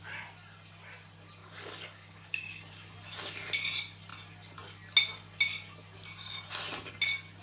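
Metal fork clinking and scraping against a ceramic plate many times, quickening in the second half, as the last of the food is scraped up, with a few slurps from the edge of the plate.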